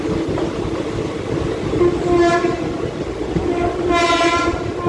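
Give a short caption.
Passenger train running at speed, its wheels rattling on the rails as heard from an open coach door.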